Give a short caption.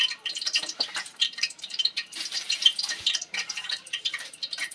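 A metal spoon scraping and clinking against a steel bowl as thick batter is scooped out and dropped into a plastic bag, with the bag crinkling as it is handled. Irregular small clicks and scrapes throughout.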